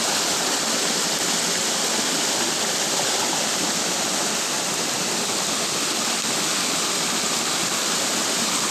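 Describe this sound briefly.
Steady rain falling on a shallow stream, a constant even hiss of drops hitting the water.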